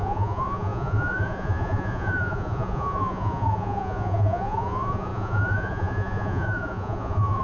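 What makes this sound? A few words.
siren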